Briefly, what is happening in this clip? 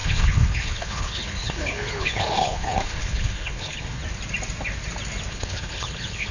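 Birds chirping in short, repeated calls.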